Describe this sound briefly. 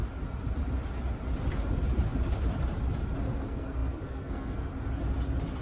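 Inside a Mercedes-Benz Citaro 2 city bus on the move: a steady low rumble of engine and road, with a faint steady whine and a few light rattles.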